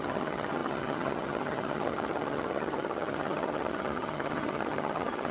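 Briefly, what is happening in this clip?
Helicopter noise heard from inside the cabin: a steady engine and rotor rush at constant level, with faint steady whine tones.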